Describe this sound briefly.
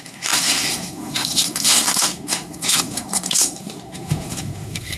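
Fresh sweet corn husks being torn and peeled off the cobs by hand.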